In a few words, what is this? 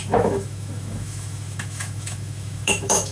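teaspoon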